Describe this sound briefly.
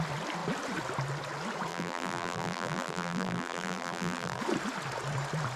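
Creek water rushing and gurgling steadily over shallow riffles.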